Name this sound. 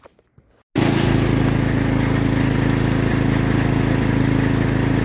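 lawn mower engine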